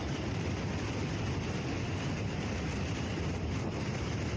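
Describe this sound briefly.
Typhoon wind blowing hard, carrying driving rain and spray. It is a loud, steady rush that buffets the microphone.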